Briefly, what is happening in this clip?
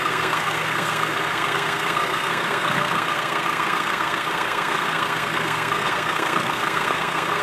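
John Deere backhoe's diesel engine running steadily, heard up close on the machine.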